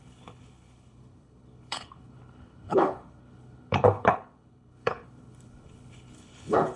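A handful of short knocks and clinks as a bowl and a drinking glass are handled on a wooden table, including a quick run of three about halfway through.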